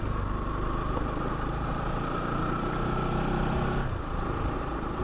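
Bajaj Pulsar NS200's single-cylinder engine running steadily under way on a rough gravel track; the engine note drops about four seconds in.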